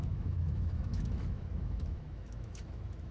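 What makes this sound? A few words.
car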